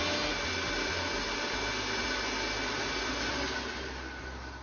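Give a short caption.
Bajaj mixer grinder motor spinning its blades in a steel jar of watermelon pieces, blending them to juice.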